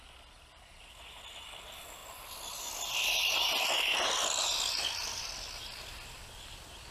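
Bonzai Jubatus 1/14-scale 4WD RC buggy with a brushed electric motor, its motor and gears whining as it drives past, growing louder to a peak about three and a half seconds in and then fading away.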